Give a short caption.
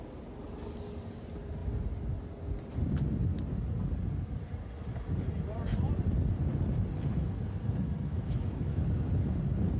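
Wind buffeting the microphone on an open boat deck at sea.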